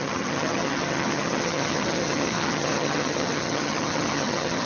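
A 10-colour rotogravure printing press running in production: a loud, steady mechanical rushing noise with a faint hum.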